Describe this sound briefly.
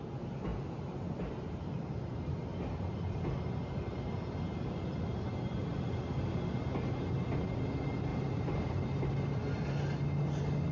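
E653 series electric train departing.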